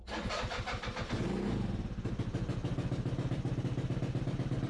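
Yamaha Zuma 50F scooter's small four-stroke single is started on the electric starter. It catches a little over a second in with a brief rev, then settles into a steady, evenly pulsing idle.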